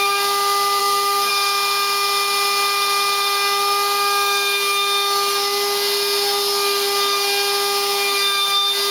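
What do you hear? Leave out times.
DeWalt compact router spindle on a CNC machine running at a steady whine as its bit cuts select pine, with a hiss of cutting over it. The pitch shifts slightly now and then as the load on the bit changes.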